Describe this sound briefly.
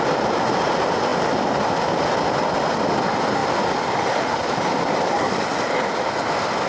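Wind rushing over a motorcycle-mounted camera, with the motorcycle's engine and tyre noise underneath as it rides along a wet road.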